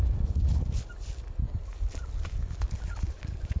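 A camel gnawing on a tree trunk, stripping the wood and bark in a run of short, irregular crunching and cracking clicks. A low rumble sits under the first second.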